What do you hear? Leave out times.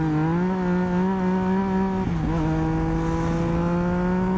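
Triumph 675 motorcycle's three-cylinder engine through an aftermarket exhaust, pulling hard through the gears. The pitch climbs in each gear and drops at each upshift.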